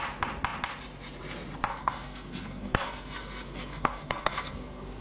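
Chalk writing on a chalkboard: a quick irregular run of scratchy strokes and sharp little taps as letters are written.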